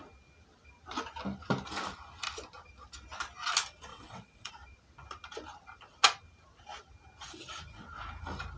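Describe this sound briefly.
Irregular clicks and knocks of a plastic speaker cabinet being handled on a wooden desk and its front buttons pressed.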